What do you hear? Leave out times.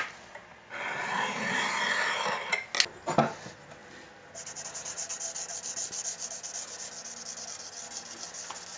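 Angle grinder running on a steel sword blank.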